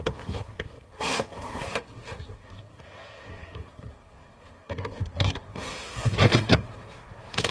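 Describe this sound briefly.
Hands working up under a dashboard at the accelerator pedal assembly, trying to thread its top fastener by hand.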